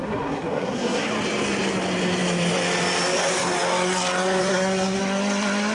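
Renault 5 hill-climb race car's engine held at high revs as the car comes up the road and passes. The engine note rises about half a second in, then holds nearly steady.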